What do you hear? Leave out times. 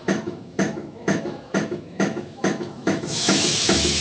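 Flame-heated hot-air (Stirling) table fan running.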